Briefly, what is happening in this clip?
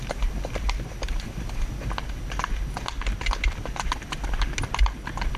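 Horse's hoofbeats on a dirt woodland track: a quick, uneven run of clicks and thuds as the horse moves on under its rider.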